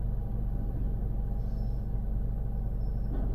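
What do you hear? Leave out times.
Steady low rumble of a D&S IQ soft-touch car wash running, heard from inside the car's cabin as the spinning brushes and water spray work over the car.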